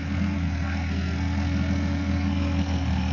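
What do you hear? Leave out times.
Sonalika DI-50 RX tractor's diesel engine running steadily under load while it pulls a rotary tiller through wet, muddy soil.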